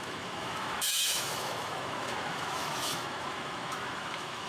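Bideli 2 kg propane drum coffee roaster running with a steady noise while it preheats empty. About a second in a plastic bag crackles briefly as it is opened and tipped over the hopper, with a few lighter rustles after.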